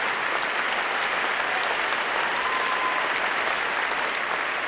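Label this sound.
applause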